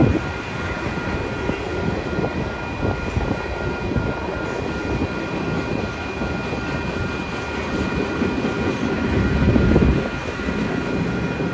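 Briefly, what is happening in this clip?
Freight train tank cars rolling past a grade crossing, a continuous rumble of wheels on the rails that swells several times, with the crossing's warning bell ringing steadily throughout.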